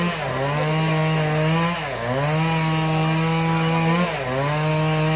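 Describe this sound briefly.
Two-stroke chainsaw running at high revs and cutting wood.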